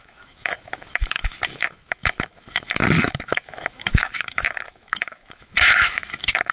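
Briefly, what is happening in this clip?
Rattle and rub of a camera strapped to a moving dog's neck: a rapid, irregular run of sharp clicks and knocks.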